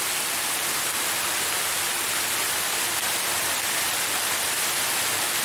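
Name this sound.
rain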